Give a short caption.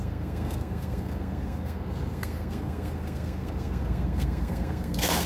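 Eating a burrito in a car: the wrapper crinkles in short bursts.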